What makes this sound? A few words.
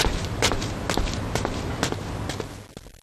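footsteps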